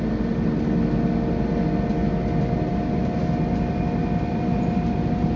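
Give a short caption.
Scania N230UD Enviro400 double-decker bus driving, heard from inside on the upper deck: a steady whining drone.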